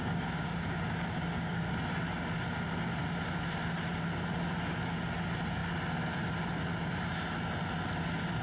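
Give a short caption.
Don-1500 combine harvester at work: its diesel engine and threshing machinery running steadily under load, a continuous low drone with an even rush of machine noise over it.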